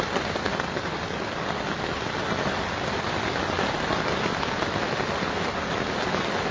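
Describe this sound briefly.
Heavy rain pouring down in a steady, dense downpour.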